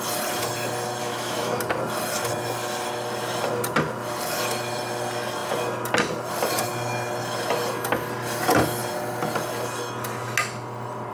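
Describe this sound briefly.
A 320-watt KWS electric meat slicer runs with a steady motor hum while its spinning blade rasps through raw chicken breast as the carriage is pushed back and forth, with a few sharp clicks.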